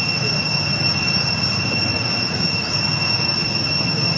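Cicadas droning: a steady, unbroken high-pitched whine over a low background rumble.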